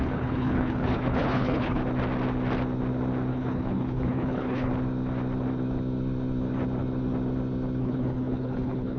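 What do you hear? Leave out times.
Dayun Flasher 200 motorcycle engine running at a steady cruising speed, its note holding one pitch, heard from the rider's seat.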